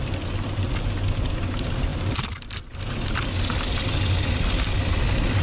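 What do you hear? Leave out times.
Steady low rumble of wind and road noise on a microphone carried along on a moving bicycle.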